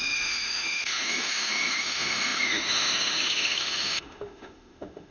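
Cordless drill boring into a clamped plywood fork leg: a high whine over the hiss of cutting wood, which cuts off sharply about four seconds in, followed by a few light knocks.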